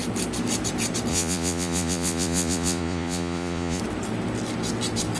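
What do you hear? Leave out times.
Fine sandpaper rubbed quickly back and forth over the oxidized contacts of an antique Cutler-Hammer lantern switch.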